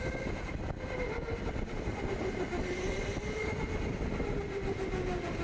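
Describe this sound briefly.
Electric go-kart's drive motor whining.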